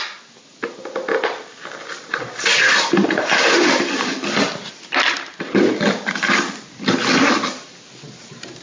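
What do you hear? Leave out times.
Plastic protein powder tub being opened by hand: a few sharp clicks and knocks of the plastic lid.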